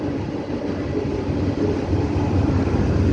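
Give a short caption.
Freight train of loaded ethanol tank cars rolling under the bridge, a continuous rumble of steel wheels on the rails.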